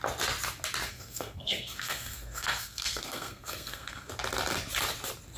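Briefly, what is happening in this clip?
A 6-inch sheet of origami paper crinkling and rustling in the hands as it is folded and pinched along its creases, a rapid irregular run of small crackles.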